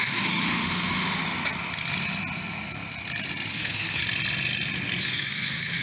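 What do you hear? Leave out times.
Riding lawn mower engines running hard through mud and water, their pitch rising and falling as the throttle changes.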